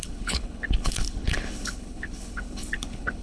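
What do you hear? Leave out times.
Car engine idling, heard from inside the cabin.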